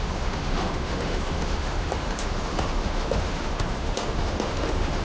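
Water splashing steadily from a stone courtyard fountain, with scattered light clicks and taps.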